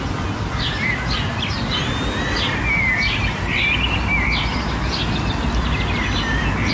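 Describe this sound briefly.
Small birds chirping faintly and repeatedly in the background, in short bright calls, over faint room noise.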